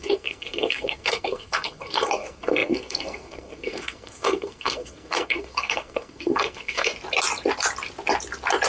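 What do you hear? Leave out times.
Wet chewing and lip-smacking of two people eating tteokbokki and fried foods in thick sauce, a steady irregular run of sticky mouth clicks and smacks.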